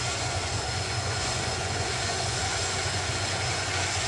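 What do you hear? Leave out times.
Erickson S-64 Air-Crane heavy-lift helicopter running on the ground with its rotors turning: a steady, even roar of its twin turboshaft engines and rotors, with a constant high turbine whine over it.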